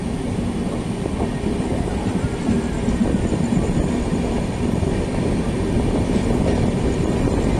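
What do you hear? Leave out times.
Passenger train coach running at speed, heard from its side: a steady rumble and rattle of wheels on the track, growing slowly louder.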